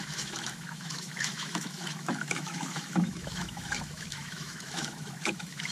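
Water lapping and slapping against the hull and outrigger of a small outrigger canoe on open sea, with scattered short knocks at irregular times over a steady wash.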